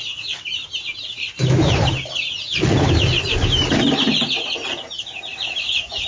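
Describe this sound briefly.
Chicken chicks peeping in a dense chorus of rapid, high peeps that never stop.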